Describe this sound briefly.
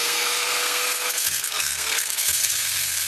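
Angle grinder's abrasive disc cutting through the steel crankshaft of a Homelite two-stroke string trimmer engine: a loud, harsh grinding hiss over the grinder motor's steady whine.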